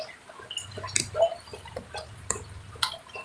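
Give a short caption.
Water dripping and splashing lightly in a tub holding live snakehead fish, with many scattered sharp drips and small splashes at irregular intervals.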